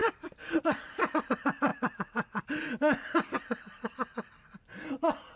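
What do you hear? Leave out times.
Laughter-like vocal sounds.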